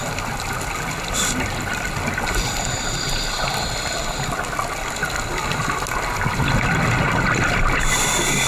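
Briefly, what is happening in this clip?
Scuba breathing underwater, picked up through the camera.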